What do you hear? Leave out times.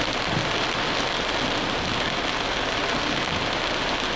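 Heavy rain pelting a car's windshield and roof, a dense steady patter heard from inside the cabin.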